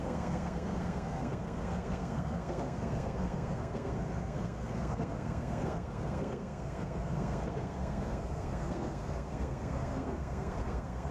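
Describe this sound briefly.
AN8800 diesel railcar running at speed, heard inside the passenger cabin: a steady drone of the engine and the wheels on the rails.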